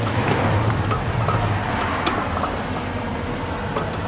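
Brass hose fitting worked with metal pliers: a few small metallic clicks and one sharp click about two seconds in, over a steady low background hum.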